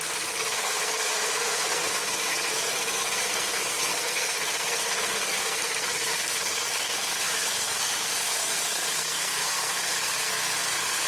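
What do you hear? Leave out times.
Tecumseh 8 hp single-cylinder engine on a cordwood buzz saw starting up: it fires in three or four short bursts that die away.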